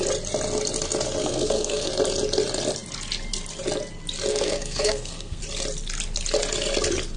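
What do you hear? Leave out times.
Tap water running into a ceramic washbasin, splashing unevenly as a hand and scrub brush work under the stream.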